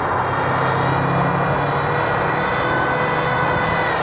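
Small electric motor and propeller of a Bixler 1 RC foam plane whining as it flies overhead, its pitch falling slowly from about halfway through.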